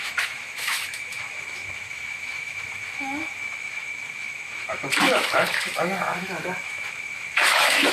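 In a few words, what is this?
water splash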